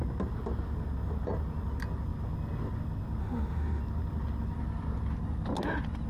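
Steady low rumble with a few light knocks and taps as a flounder is handled against a metal measuring ruler, and a brief voice near the end.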